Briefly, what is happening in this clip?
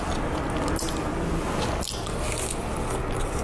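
Close-miked eating: wet chewing with many small mouth clicks and lip smacks of a soft, sticky green glutinous rice cake (qingtuan) filled with salted egg yolk and pork floss.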